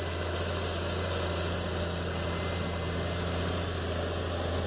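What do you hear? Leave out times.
Fendt 936 Vario tractor's six-cylinder diesel engine working under load as it pulls a 9-furrow Lemken plough through the soil.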